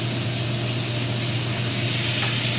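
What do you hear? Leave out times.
Steady low hum under an even hiss of kitchen background noise.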